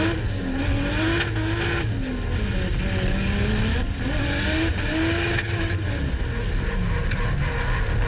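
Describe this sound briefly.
Drift car's engine revving hard while the car slides.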